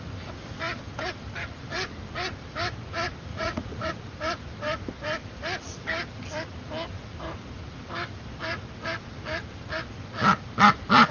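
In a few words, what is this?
duck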